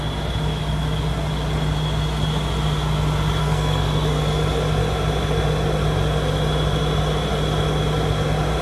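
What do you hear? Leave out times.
Kinetic K5000 CNC plate drilling machine running with a steady hum and a steady high whine.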